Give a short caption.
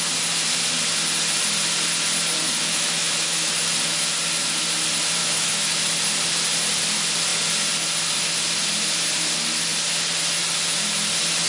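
CNC machining-center spindle at 20,000 RPM driving a miniature ball-nose end mill through 50 HRC hardened medium-carbon steel: a steady machining whir and hiss with a thin high whine.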